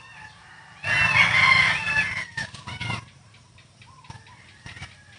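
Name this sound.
rooster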